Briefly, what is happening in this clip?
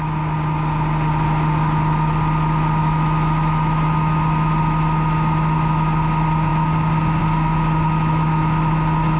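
Bell 47 helicopter heard from inside its bubble cockpit: a steady drone of the piston engine and rotor.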